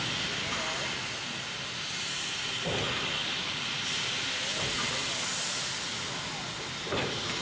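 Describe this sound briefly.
Victorian Railways R class steam locomotive blowing off steam.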